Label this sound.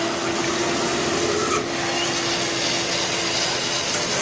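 truck engine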